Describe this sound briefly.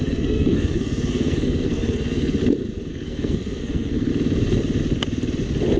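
KTM dirt bike's engine running as it is ridden slowly between lanes of traffic.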